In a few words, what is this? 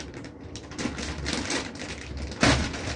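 plastic bag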